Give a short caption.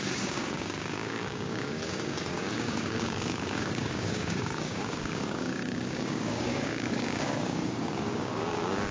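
Classic motocross bikes racing, several engines overlapping and rising and falling in pitch as the riders rev through the track.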